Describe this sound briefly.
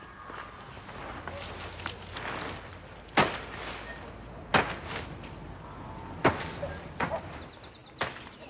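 Cutlass (machete) chopping through weeds and plant stems.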